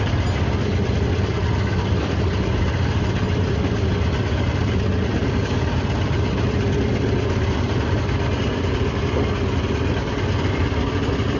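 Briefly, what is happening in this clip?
Yamaha V200 two-stroke V6 outboard running at a steady idle with its cowling off.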